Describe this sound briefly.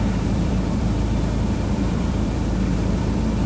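Steady low hum with a faint hiss inside the cabin of a stationary BMW X5, unchanging throughout.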